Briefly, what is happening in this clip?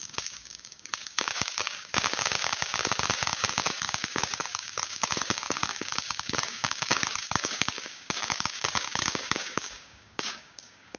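Ground fountain firework spraying sparks with a dense crackle over a steady hiss.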